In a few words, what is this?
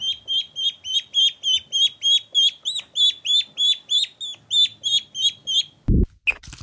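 animals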